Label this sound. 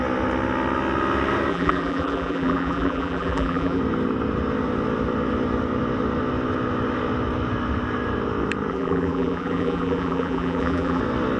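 motorcycle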